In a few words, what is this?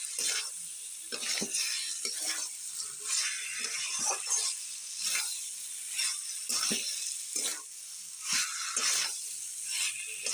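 stirring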